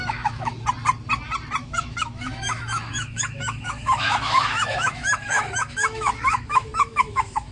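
Several Jack Russell terrier puppies yipping and whimpering, short high calls coming several a second and overlapping.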